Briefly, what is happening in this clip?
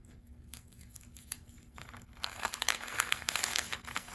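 Kraft paper bags rustling and crinkling as they are handled, folded and pressed flat.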